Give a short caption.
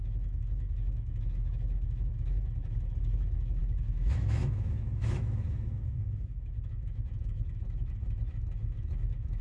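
1978 Chevrolet pickup's V8 engine running.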